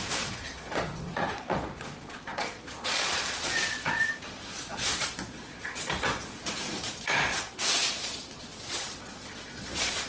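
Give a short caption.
Folding beach trolley's steel handle being worked by hand at its hinge joints: irregular metallic clicks and knocks, a few of them sharp, with rustling of the plastic wrap on the handle in between.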